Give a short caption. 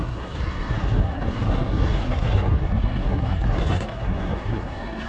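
Wind buffeting the microphone and tyres rumbling over a dirt path while riding an electric dirt bike, a steady loud noise with no engine note.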